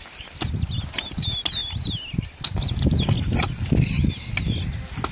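Birds chirping in high, wavering calls, with scattered sharp clicks and low rustling and thumping that gets louder about halfway through.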